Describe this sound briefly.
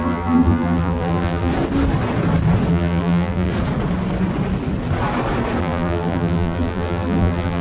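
Kawasaki Ninja 650's 649 cc liquid-cooled parallel-twin engine running hard on track, its note shifting up and down in pitch with the throttle and gear changes, under heavy wind rush on the microphone.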